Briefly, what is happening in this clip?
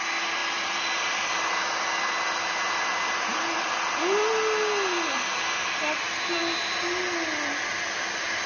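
Ottimo hand-held hair dryer running steadily with an even rush of air and a constant whine, blowing hot air over swatches of heat-sensitive paint.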